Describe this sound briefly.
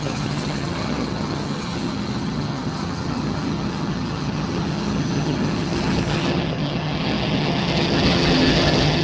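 Steady city road-traffic noise: a continuous din of passing cars and vans.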